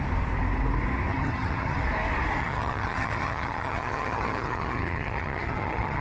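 Road traffic: cars passing on the street, their tyre noise swelling to a peak around the middle and fading again.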